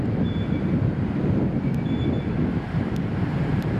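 Steady low rumble of a boat's engine on the water, mixed with wind buffeting the microphone.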